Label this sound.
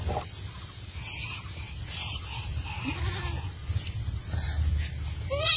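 animal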